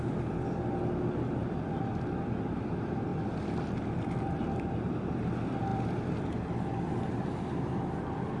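Steady low drone of ship and boat engines, with wind and water wash.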